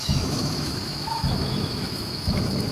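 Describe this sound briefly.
Steady high-pitched drone of insects.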